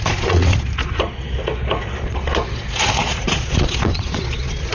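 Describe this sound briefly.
Scattered sharp clicks and knocks of a bolt and the lower mount of a scooter's rear shock absorber being handled by hand while the bolt is lined up and pushed in.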